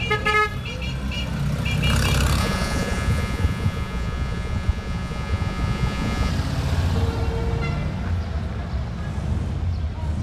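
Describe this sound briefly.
Vintage Fiat 500s driving past one after another, their small two-cylinder engines running, with car horns tooting.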